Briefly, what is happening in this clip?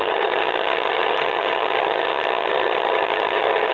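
Revo weight-shift trike's engine and pusher propeller in cruise flight: a steady drone with several steady tones.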